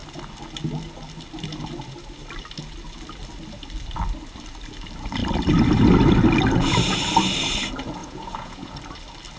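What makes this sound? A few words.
bubbles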